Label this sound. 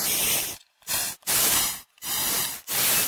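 hand tools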